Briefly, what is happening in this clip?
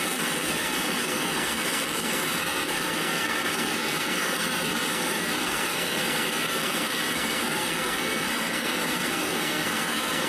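Steady hiss of a gas torch flame heating a brass stove fuel tank for brazing.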